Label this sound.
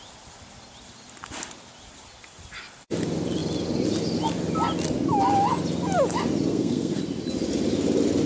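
puppy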